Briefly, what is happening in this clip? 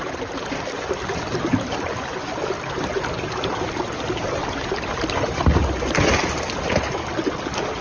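Glacial meltwater stream running steadily beneath a block of ice.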